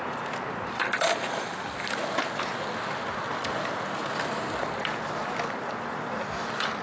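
Skateboard on concrete: a steady rolling rumble, with a quick cluster of sharp clacks about half a second in and a few lighter knocks later, the last near the end.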